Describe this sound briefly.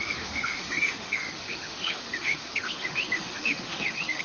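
Birds calling in quick runs of short, rapid calls, in repeated bouts, over the continuous rush of a waterfall.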